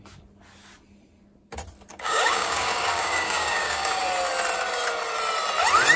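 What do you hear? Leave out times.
DeWalt DCN692 cordless flywheel framing nailer being test-fired into a wooden block.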